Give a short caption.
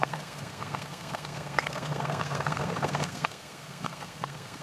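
Water beads (Orbeez) clicking and squelching as hands push and scoop them around a glass bowl in water, played in reverse: many small, irregular taps and wet clicks. A steady low hum runs underneath.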